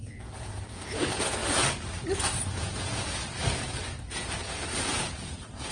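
Irregular rustling and crinkling of packaging being handled.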